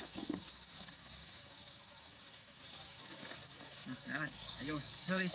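Steady high-pitched chorus of forest insects. A few short calls that bend in pitch cut in about three and a half and five seconds in.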